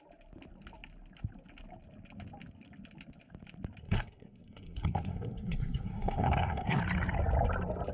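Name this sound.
water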